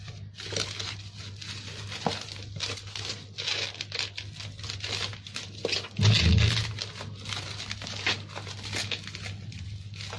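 Plastic bubble wrap crinkling and tearing as hands peel it off a cardboard box, in quick irregular crackles. A dull thump about six seconds in.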